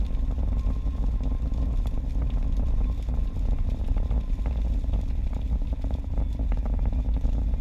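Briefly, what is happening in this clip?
Steady low rumble of a car driving on a wet highway, heard from inside the cabin, with faint ticking of rain on the windshield.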